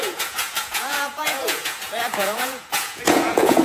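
Onlookers' voices: short called-out exclamations with gliding pitch, then a louder, noisier burst of voices about three seconds in.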